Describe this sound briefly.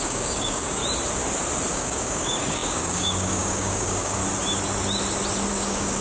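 Steady high-pitched chorus of insects with a pulsing buzz above it and short chirps scattered throughout.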